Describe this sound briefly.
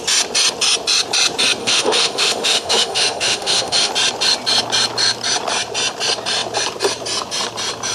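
Battery-powered LGB Stainz garden-railway model locomotive running past with its coaches.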